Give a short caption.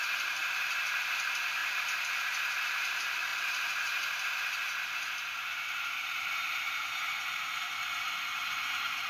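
Zimo 645R sound decoder in a Heljan OO-gauge Class 28 Co-Bo model playing its recorded Crossley two-stroke diesel engine sound through the model's small on-board speaker as the locomotive runs. The sound is thin.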